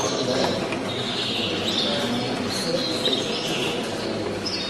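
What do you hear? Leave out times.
Many caged finches and canaries chirping and twittering in quick high calls, over a steady background murmur.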